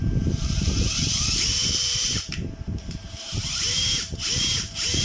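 Makita TD137 14.4 V cordless impact driver run free in short trigger pulls while its functions are tested: the motor whines up to speed and stops, four times, the last three in quick succession near the end.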